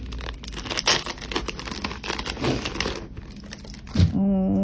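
Clear plastic packaging sleeve crinkling and rustling in irregular crackles as an acrylic key ring is slid out of it and off its card backing. A short hummed voice sound comes near the end.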